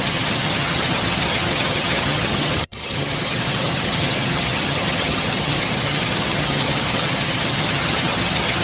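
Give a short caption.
Steady rain falling with a dense, even hiss.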